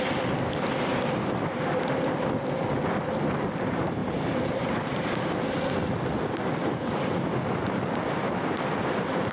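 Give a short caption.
Steady wind noise buffeting the microphone while riding a bicycle in the rain, with a faint constant hum underneath.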